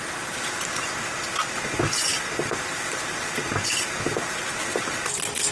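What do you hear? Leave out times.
Scattered light clicks, taps and short scrapes of hand work on a marble tile backsplash, over a faint hiss.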